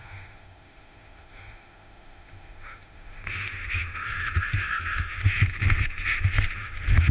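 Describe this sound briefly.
Snow hissing and swishing under a rider sliding and turning down a powdery slope, with low wind rumble and thumps on the microphone.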